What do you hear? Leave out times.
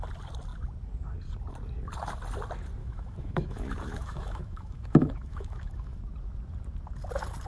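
Hooked smallmouth bass splashing at the water's surface in repeated short bursts while being fought toward the kayak.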